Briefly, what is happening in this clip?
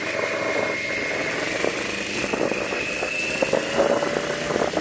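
Yamaha V-Max 1200's V4 engine running under way, its pitch rising and falling several times as the throttle is worked, over a steady rush of wind on the microphone.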